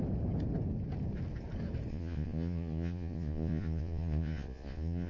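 Wind buffeting the microphone of a handlebar camera on a moving bicycle: a loud, steady, low rumble that eases briefly near the end, with faint ticks and rattles from the bike over wet brick paving.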